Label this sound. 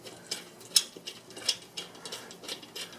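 ratchet wrench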